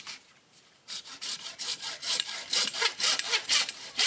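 Hacksaw cutting through PVC pipe, its blade rasping back and forth. A few light strokes at first, then quick, steady strokes from about a second in.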